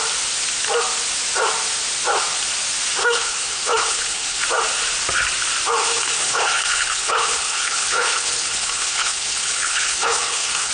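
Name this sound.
dog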